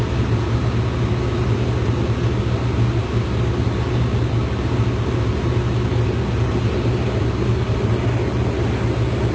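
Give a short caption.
Light propeller aircraft's engine running steadily in flight, a constant loud drone.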